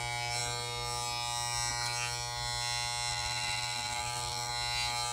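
Corded electric hair clippers running steadily as they shave hair short at the side of the head.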